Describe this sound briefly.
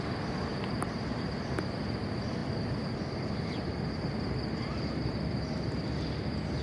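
Steady hum of distant road traffic, with a constant thin high whine over it and a couple of brief soft low sounds.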